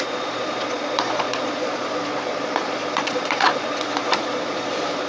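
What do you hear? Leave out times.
A collapsible rigid paperboard gift box being handled: scattered light taps and clicks as its lid is opened and its walls are folded down flat.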